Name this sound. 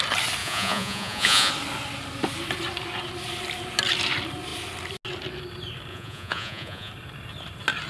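wok cooking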